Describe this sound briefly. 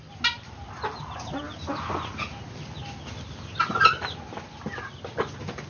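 Helmeted guineafowl calling: harsh, repeated short calls in clusters with brief gaps.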